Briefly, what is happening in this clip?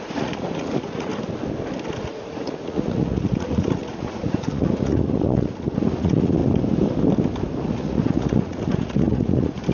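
Fat-tire ebike riding through snow: a continuous, uneven crunch and rumble of the wide tires in the snow and the bike's movement.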